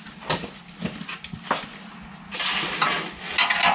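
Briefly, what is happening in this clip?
Hand ratchet wrench clicking in spurts as fasteners are turned, along with tool and metal handling knocks, over a steady low hum.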